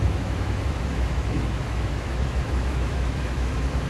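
Steady low rumble with a faint even hiss: background room noise, with no speech.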